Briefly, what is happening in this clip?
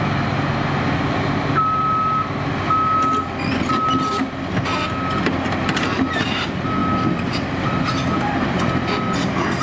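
Komatsu PC300LC-6 excavator's six-cylinder turbo diesel engine running steadily while the machine works.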